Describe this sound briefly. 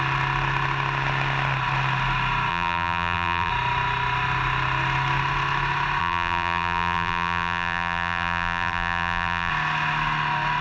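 Motorcycle engine running at a steady cruise, with heavy wind and road noise over the microphone; the engine note rises and falls slightly a few times.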